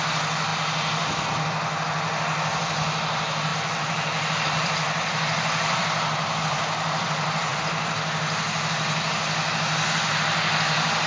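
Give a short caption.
Claas Lexion 460 combine harvester running steadily while cutting and threshing wheat: a constant engine hum under the broad noise of the working machinery, growing gradually louder.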